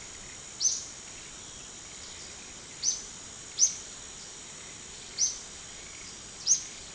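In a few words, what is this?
birds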